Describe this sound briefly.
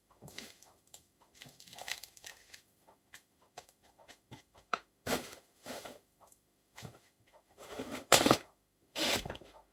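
Hands working a plant, its roots and potting soil into a pot during repotting: irregular rustling, crinkling and scraping, with a few louder bursts.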